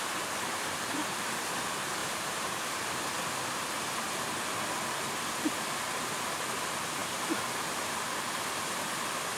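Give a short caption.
Steady rushing of a river running over rocks.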